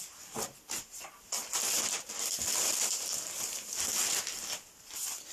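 Clothes being handled and laid out: soft rustling and swishing of fabric, including faux-leather leggings, in several short strokes, the strongest about two, three and four seconds in.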